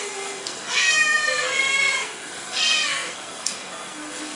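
Domestic cat meowing: one long meow about a second in, then a shorter one near three seconds.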